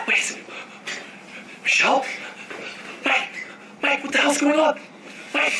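A series of about six short whimpering, dog-like cries, several sliding down in pitch, with short pauses between them.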